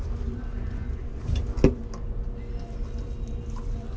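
Gloved hands handling a bundle of wires and plastic connectors: faint rustling and small clicks, with one sharp click a little under two seconds in, over a steady low hum.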